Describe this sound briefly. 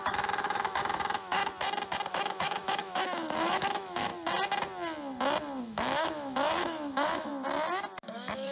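Motorcycle engines revved hard and bounced off the rev limiter, the pitch swinging up and down over and over with sharp cut-outs and crackles.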